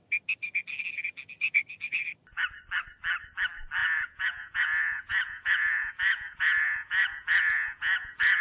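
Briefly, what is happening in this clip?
A run of frog calls from several species, each cutting off abruptly into the next.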